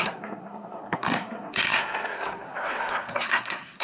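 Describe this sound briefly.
Hard clicking and clacking of solid wooden Cuboro blocks and glass marbles.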